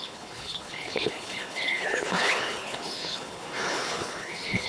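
Outdoor garden ambience with several faint, thin, high whistling calls, one sliding upward near the middle, and a couple of light knocks.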